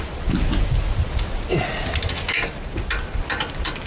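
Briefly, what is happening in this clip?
Hand ratchet clicking in a few short runs, with scattered metal clicks and taps, as the brake caliper bolts are snugged down by hand.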